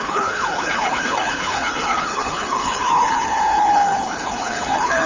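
Emergency vehicle sirens: a slow wail that rises, falls gradually over a few seconds and starts rising again near the end, overlapping with a faster siren sweeping up and down several times a second.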